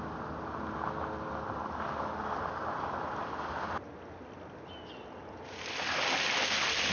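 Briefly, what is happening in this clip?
Vehicle engine running at low speed on an icy residential street.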